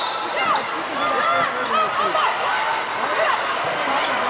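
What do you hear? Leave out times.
Indoor volleyball play in a busy hall: players calling out and shouting over a din of crowd voices, with short knocks of the ball being hit and bouncing.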